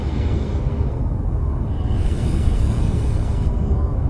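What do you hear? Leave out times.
A quill scratching on parchment in six short spells of writing, over a steady low rumble of room ambience.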